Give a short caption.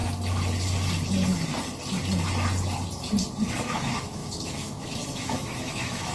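Water running from a wall tap into a large plastic drum, with hands sloshing and working laundry in the water. A low hum comes and goes underneath.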